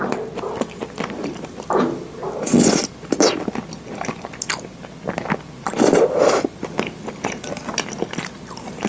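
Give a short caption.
Close-miked eating of thick curry udon: wet chewing with many small mouth clicks, broken by several louder slurps of the noodles.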